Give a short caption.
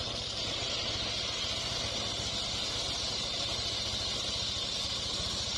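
Homemade bench circular saw running steadily, its large blade ripping a trembesi log lengthwise: a steady low machine hum under the high hiss of the cut.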